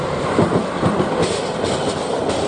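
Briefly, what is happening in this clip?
Freight train hauled by an electric locomotive passing at speed, a long run of wagons with wheels clacking in a steady rhythm over the rail joints.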